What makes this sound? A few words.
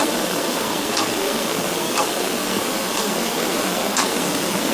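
clock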